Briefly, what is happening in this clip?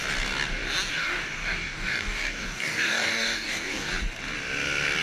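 Dirt bike engine running hard under racing throttle, its pitch rising and falling as the rider revs through the gears and turns, heard from on the bike with wind rumble on the microphone.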